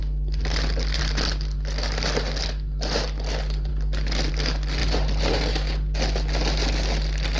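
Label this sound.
plastic bag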